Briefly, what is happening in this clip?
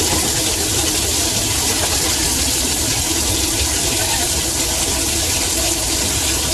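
Kitchen tap running in a steady stream into a stainless-steel sink, with hands being washed under it.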